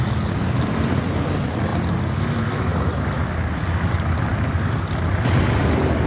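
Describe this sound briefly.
Mud trucks' open-header V8 engines running hard as they dig through the mud pit, the loud engine note rising and falling.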